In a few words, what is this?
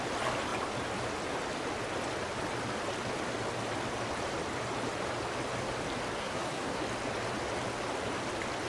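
stream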